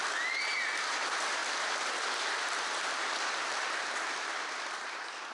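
Live audience applauding, swelling about half a second in and slowly dying away, with a short high rising call from someone in the crowd near the start.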